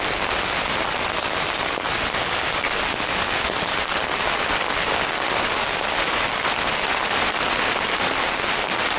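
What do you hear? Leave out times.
Steady rain falling.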